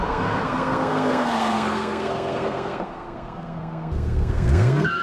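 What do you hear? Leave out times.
Chevrolet Corvette C8 Stingray's LT2 V8 revving hard under acceleration in several short clips cut together, its pitch climbing through the gears, with tyres squealing in a few of the launches.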